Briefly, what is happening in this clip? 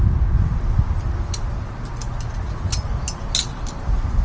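Sharp metallic clicks and clinks, scattered and irregular, as a wrench and small locking pliers (baby Vise-Grips) are handled against a brass air-hose fitting, over a low rumble.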